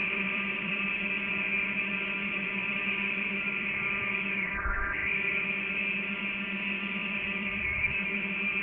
wind enery plant, Candal, Portugal, tower - windenergyTowerHydro
Hydrophone pressed on the tower of the machine.
Be careful with volume! The machine starts after 45 seconds!
19 July 2012